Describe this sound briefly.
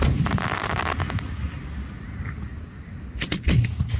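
Aerial fireworks bursting overhead in an irregular series of sharp bangs, with two longer hissing stretches.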